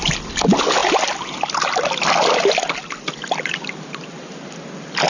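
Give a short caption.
Water splashing and sloshing as a hooked bass thrashes at the surface while it is brought in.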